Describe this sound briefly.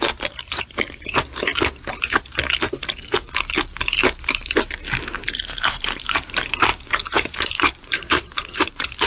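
Close-miked chewing of raw shrimp with flying fish roe: a dense, fast run of small wet clicks and crunches as the roe pops between the teeth.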